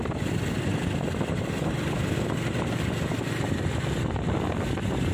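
A vehicle running steadily along a road, its noise mixed with wind rumbling on the microphone.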